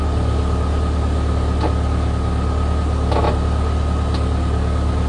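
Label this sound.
car engine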